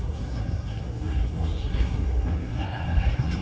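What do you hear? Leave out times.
Outdoor field ambience: a steady low rumble.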